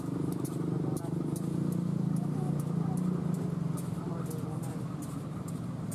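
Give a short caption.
KAI CC206 diesel-electric locomotive running light at low speed, its diesel engine humming.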